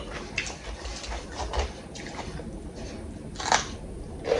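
Close-miked eating sounds of raw red pepper: scattered soft crunches and mouth clicks, with a louder crunch about three-quarters of the way through.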